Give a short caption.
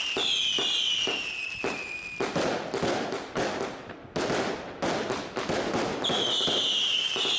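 Fireworks going off overhead.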